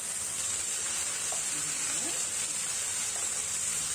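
Meat pieces and sliced green pepper frying in a hot pan: a steady sizzle.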